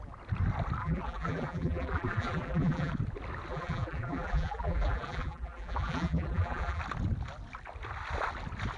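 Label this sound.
wind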